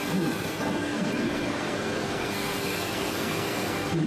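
Steady exhibition-hall din: a constant low hum and noise with faint voices in the background.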